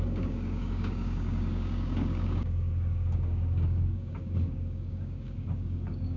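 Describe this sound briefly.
JCB 3DX backhoe loader's diesel engine running steadily under working load.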